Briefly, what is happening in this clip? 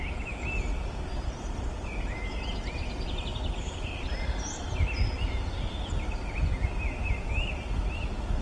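Small woodland birds calling and singing on and off: many short chirps and rapid trills, with brief gliding notes later on. Under them runs a steady low rumble.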